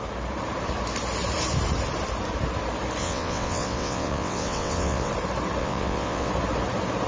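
Steady background rumble and hiss, with three brief hissy bursts between about a half and four and a half seconds in.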